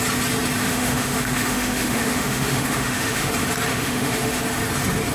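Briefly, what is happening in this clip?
Plastic injection moulding machine running with a steady, even hum over a busy mechanical clatter.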